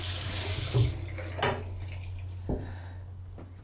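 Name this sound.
water tap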